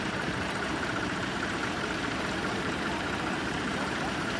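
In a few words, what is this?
tractor engine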